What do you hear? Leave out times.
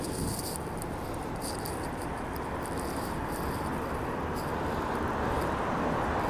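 Steady background noise of a city street at night.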